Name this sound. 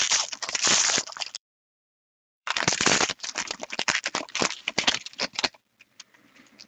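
card pack wrapper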